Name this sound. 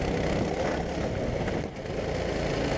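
go-kart engine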